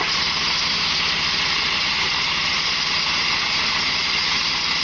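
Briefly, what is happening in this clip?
Homemade engine-driven circular sawmill running steadily while its blade rips a coconut-palm log lengthwise, a high cutting hiss over the engine's drone. The hiss shifts in pitch and strength a few times as the log is pushed through.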